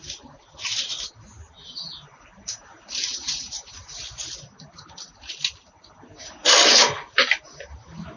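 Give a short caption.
Rustling and rubbing as a potted young ash bonsai is turned by hand on a turntable, its leaves and the hand brushing in scattered short bursts.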